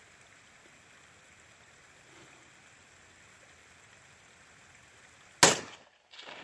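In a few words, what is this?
explosion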